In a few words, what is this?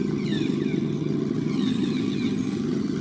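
animal chirps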